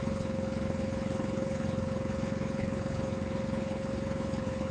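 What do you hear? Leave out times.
Small fishing boat's engine idling steadily: an even mechanical hum with a steady whine over it, its pitch stepping slightly a few times.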